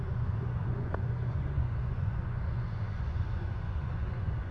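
A single light click of a golf club striking the ball about a second in, over a steady low outdoor rumble.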